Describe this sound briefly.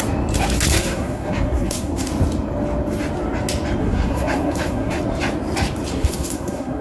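A small Maltese dog panting.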